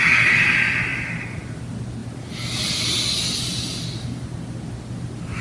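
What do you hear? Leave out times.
A man's slow, audible paced breaths during a cat-cow yoga flow, through the nose and pursed lips.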